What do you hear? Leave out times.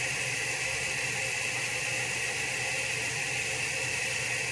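Running water from a bathroom sink tap, a steady even hiss.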